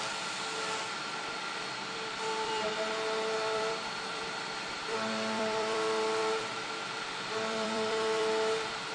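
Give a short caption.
CNC milling machine's end mill cutting a steel block at high speed.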